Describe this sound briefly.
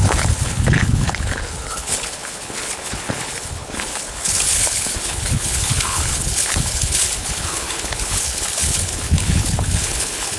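Javelinas (collared peccaries) at close range giving low grunts, with scattered sharp clicks and rustling.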